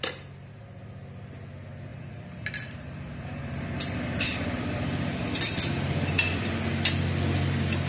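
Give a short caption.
Metal tools and parts clinking against the cast gearbox casing of a Yağmur 510 single-axle tractor while its gear-shift mechanism is taken apart, as a dozen or so scattered sharp clinks over a steady low machine hum.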